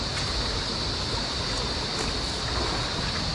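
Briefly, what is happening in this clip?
Steady rush of flowing stream water with wind noise on the microphone, under a constant high-pitched hum and a few faint clicks.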